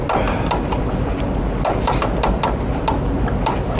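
Light, sharp clicks and ticks, about ten at uneven intervals, from a fly-tying bobbin and thread being wrapped forward along a hook held in a vise.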